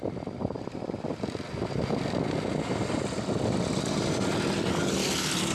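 Diesel engine of a wheeled excavator driving closer, its rumble growing louder, with wind buffeting the microphone.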